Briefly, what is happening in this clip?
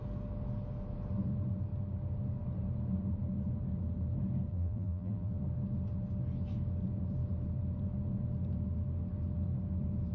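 Passenger train running at a steady speed: a steady low rumble with a constant hum over it.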